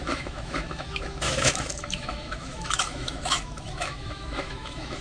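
A person quietly chewing a barbecue chicken sandwich topped with potato chips, the chips crunching faintly several times.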